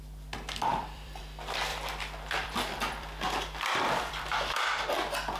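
Cardboard packaging, cards and a booklet from a Pokémon trading card box being handled and set down on a table: rustling with a series of sharp knocks and taps, the loudest about three and a half and four and a half seconds in.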